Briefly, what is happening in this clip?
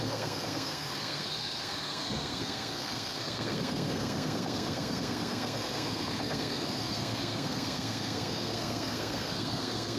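Milling machine cutting a metal block with an end mill: a steady, loud, high-pitched cutting whine over the spindle running.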